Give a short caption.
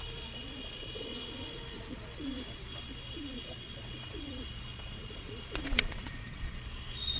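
Domestic pigeons cooing over and over in short low calls.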